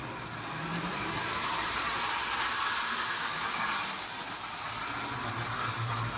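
Electric O gauge toy train running on its track: the locomotive's motor and wheels make a steady, somewhat noisy whirr, with a faint low hum underneath.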